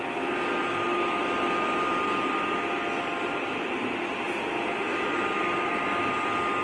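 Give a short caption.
Steady background hiss and hum.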